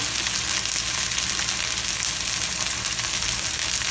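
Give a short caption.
A tortilla quesadilla frying in oil in a non-stick pan: a quiet, steady sizzle with light crackles.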